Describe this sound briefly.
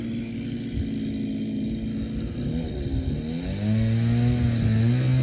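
An engine running steadily.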